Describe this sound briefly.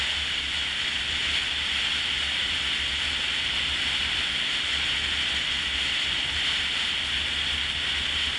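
Steady wind rush over the camera from a Honda VTR1000 motorcycle cruising at a constant speed, with a low rumble underneath.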